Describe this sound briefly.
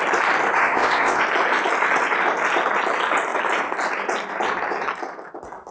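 Audience applauding.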